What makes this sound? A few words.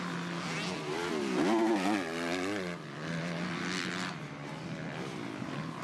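dirt bike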